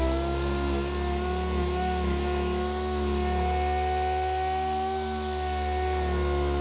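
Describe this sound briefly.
Random orbital sander working the painted boot lid of a car: a rhythmic rasp of the pad on the panel.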